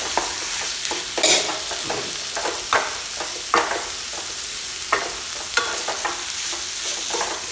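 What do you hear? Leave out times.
A utensil stirring and scraping in a pan of frying masala with tomato added, with irregular sharp clicks as it strikes the pan over a steady sizzle.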